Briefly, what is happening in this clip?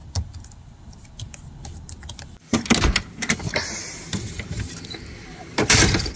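An RV's screen door being handled and opened.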